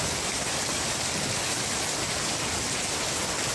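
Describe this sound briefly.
Heavy rain falling steadily, splashing into a water-filled plastic basin and onto concrete and garden foliage.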